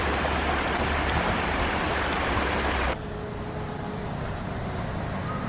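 Shallow river water running over stones, a steady rush. About two and a half seconds in it cuts off suddenly to a much quieter outdoor background with a few faint bird chirps.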